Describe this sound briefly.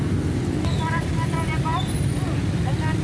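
Street traffic with motorcycle engines running, a steady low rumble.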